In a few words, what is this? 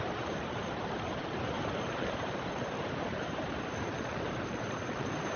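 boat motor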